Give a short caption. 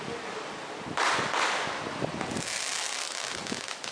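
Consumer fireworks being set off on a beach: about half a dozen sharp bangs, some echoing briefly.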